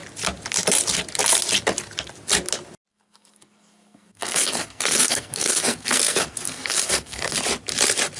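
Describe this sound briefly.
Soft slime being pressed and kneaded by hand, giving irregular runs of sharp, wet clicks and pops that come thick and fast at times.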